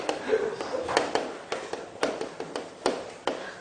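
Chalk striking and tapping on a chalkboard during writing: an irregular run of sharp taps, with faint voices in the room.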